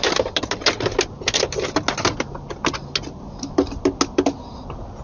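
Fishing tackle being handled in the boat after a broken line: a quick, irregular run of light clicks and taps. They are dense for the first two seconds or so, thin out, and stop a little after four seconds, over a faint steady low hum.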